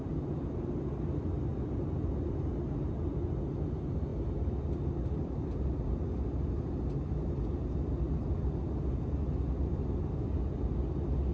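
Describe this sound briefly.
Airbus A320 cabin noise on approach: the steady rush and rumble of its CFM56-5B engines and the airflow, heard from a window seat.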